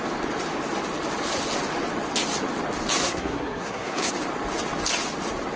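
Gift wrapping paper rustling and tearing as a present is unwrapped by hand, with a few sharp crinkles, over a steady background hiss.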